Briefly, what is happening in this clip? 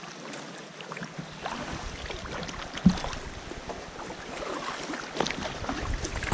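Creek water lapping and splashing around a kayak's hull.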